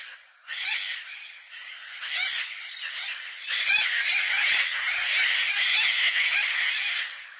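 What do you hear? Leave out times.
Gang-gang cockatoo calling.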